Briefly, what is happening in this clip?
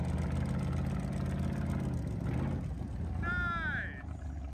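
Engine of a mud-lifted Jeep on giant tires running loud as it pulls up.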